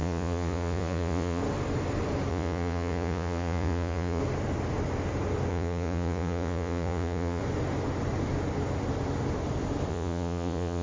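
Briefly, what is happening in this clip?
Ship's engine and machinery running, a steady low drone with a strong hum and a faint high hiss above it.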